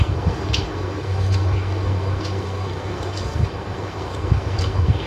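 A person eating rice by hand from a brass plate: fingers kneading rice into mashed pumpkin, with scattered small wet clicks and a few soft low thumps.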